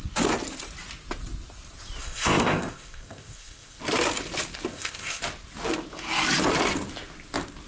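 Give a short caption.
Wooden branches and poles being handled: irregular knocks, cracks and rustling.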